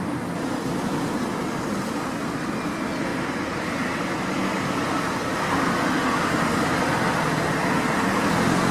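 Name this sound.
traffic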